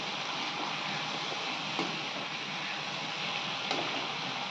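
Diced potatoes and tomatoes sizzling steadily in hot oil in a kadai, with two faint ticks about two and four seconds in.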